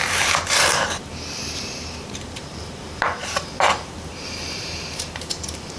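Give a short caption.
Kitchen knife slicing a green chili pepper on a wooden cutting board.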